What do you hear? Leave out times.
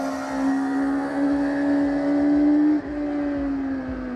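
Two high-performance vehicles passing at speed on a race circuit, one after the other.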